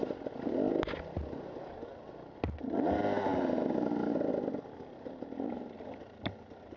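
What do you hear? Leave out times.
Husqvarna TE 300 two-stroke enduro motorcycle engine revved in about five short bursts, dropping back to a low run between them, as the bike is worked up a rocky climb. Sharp knocks and clatter from the bike striking rocks come in between the bursts.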